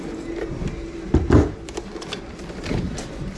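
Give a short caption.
Plastic-cased Library of Congress cassette player being handled and turned over: scattered clicks and knocks.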